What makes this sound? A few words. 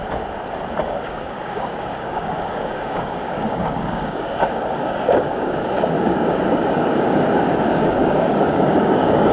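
river rapids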